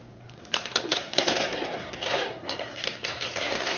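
Thin plastic wrapping crinkling and crackling as a tablet is handled and slid out of its protective plastic sleeve. The crinkling starts about half a second in as a dense run of small, irregular crackles.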